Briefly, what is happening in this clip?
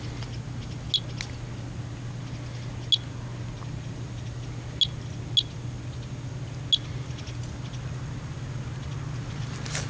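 Geiger counter, an S.E. International Monitor 4 in a plastic rain cover, giving sparse, irregular clicks: seven single counts spread unevenly, a low count rate.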